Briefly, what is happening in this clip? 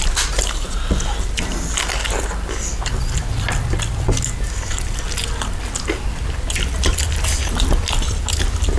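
Two people chewing and eating food by hand up close, with many small mouth clicks scattered throughout over a steady low hum.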